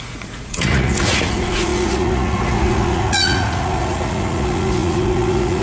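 Hydraulic platform lift's pump motor switching on with a sharp start about a second after its button is pressed, then running with a steady hum as it drives the platform. A short high squeak partway through.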